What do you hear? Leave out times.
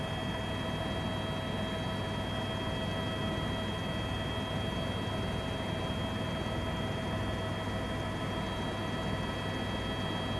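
Eurocopter EC130 helicopter in flight, heard from inside the cabin. A steady turbine whine of several held high tones sits over a low, evenly pulsing rotor drone and a constant rush of noise.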